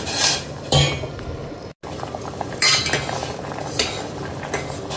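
A steel spoon clinking and scraping against the inside of a stainless steel saucepan while stirring amla pieces simmering in brine. There are a few sharp clinks: about a second in, near three seconds and about four seconds in, with lighter taps after.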